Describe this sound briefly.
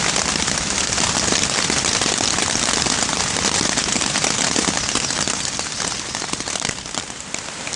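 Rain pattering on a tarp shelter overhead, a dense crackle of many small drop hits.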